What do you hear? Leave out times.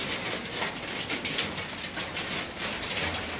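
Hailstorm: a dense, steady clatter of many hailstones, some of them big, striking wet gravel and concrete.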